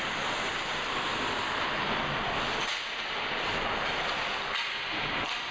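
Steady noise of a hockey rink with four sharp cracks of stick and puck impacts, the loudest a little before four and a half seconds in.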